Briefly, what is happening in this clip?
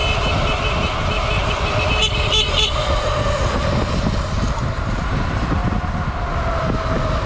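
Wind and road rumble from riding an electric vehicle.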